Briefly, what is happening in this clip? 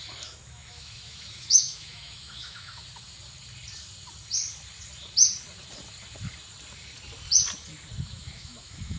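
A bird calling.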